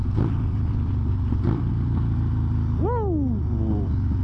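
Harley-Davidson Sportster V-twin running steadily at freeway speed, with wind rush over the handlebar camera. About three seconds in, a brief voice-like sound swoops up and back down in pitch.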